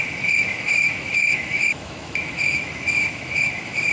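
Cricket chirping: a high, clear chirp repeating about twice a second, with a short break about two seconds in.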